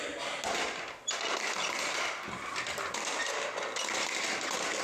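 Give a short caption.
Plastic push-along popper toy being pushed across the floor: the small balls inside its clear dome rattle and pop in a dense crackle.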